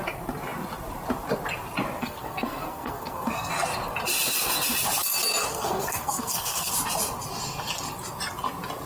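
Chopsticks clicking against ceramic bowls and plates as people eat, with a louder crackling rustle about four to five seconds in.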